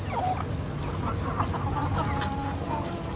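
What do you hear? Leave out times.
Flock of domestic chickens, hens and roosters, clucking with many short overlapping calls while feeding on scattered kitchen scraps, over a steady low rumble.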